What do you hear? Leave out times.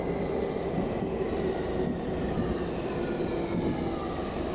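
Tokyu 5050 series underground train (formation 5177F) running in a tunnel: a dense rumble of wheels and motors under the high whine of its Hitachi IGBT-VVVF traction inverter, several tones that glide down in pitch and later sweep up again. This is the unusual motor sound that sets this unit apart from other 5050 series trains.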